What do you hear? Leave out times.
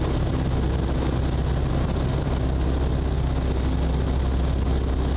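Citabria light aircraft's engine and propeller running at steady power in flight, a loud even drone heard from inside the cockpit.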